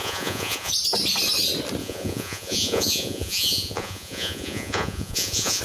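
Shrimp simmering in sauce in a frying pan on a gas burner, stirred with a wooden spatula that scrapes and knocks against the pan, with bird chirps over it.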